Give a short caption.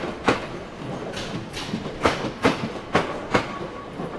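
Train wheels clicking over rail joints and points as the train runs past, the clicks coming in quick pairs and groups over a steady rumble.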